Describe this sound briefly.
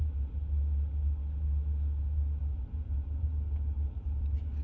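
Cabin noise of a Boeing 737-800 taxiing, heard from a window seat beside the wing: its CFM56-7B engines are at low taxi power, and there is a steady deep rumble.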